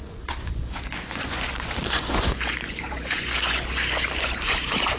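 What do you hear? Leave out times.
Shallow river water trickling and sloshing over a pebbly bed, with many sharp clicks and crunches of stones.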